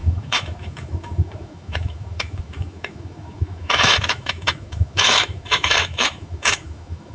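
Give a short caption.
Scattered sharp clicks and ticks.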